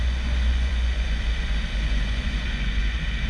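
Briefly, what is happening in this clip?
Bellanca Decathlon's 150 hp Lycoming engine and constant-speed propeller droning steadily in flight, heard from outside the cabin with rushing air over the microphone.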